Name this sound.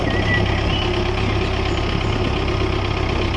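toy tractor motor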